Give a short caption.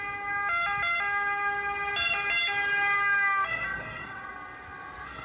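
Ambulance two-tone siren wailing, switching back and forth between a high and a low note.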